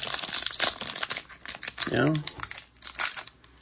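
Donruss basketball card pack's shiny wrapper being torn open and crinkled in the hands: a dense crackling for about two seconds, then a few more crinkles about three seconds in.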